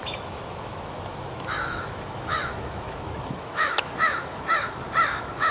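American crow cawing: two spaced caws, then a quicker run of six harsh caws at about two a second.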